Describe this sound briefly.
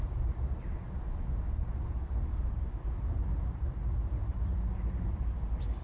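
Steady low outdoor rumble with a wavering level.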